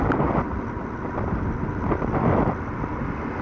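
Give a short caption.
Riding noise picked up by an action camera mounted directly on a mountain bike's handlebars.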